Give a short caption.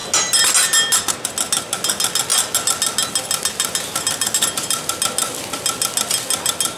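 Two steel teppanyaki spatulas rapidly chopping and scraping scrambled egg on a steel griddle, giving fast metallic clacks with a ringing tone.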